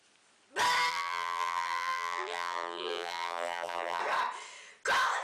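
A woman retching loudly into a toilet bowl: one long, strained heave starting about half a second in, then a second one near the end.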